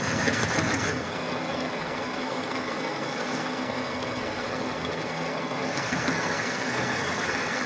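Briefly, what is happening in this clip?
Metal lathe running while a boring tool cuts the bore of a cast tractor leveling-box housing: a steady loud cutting and machine noise that shifts in tone a few times.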